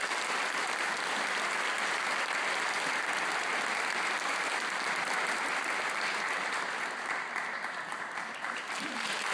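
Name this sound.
applause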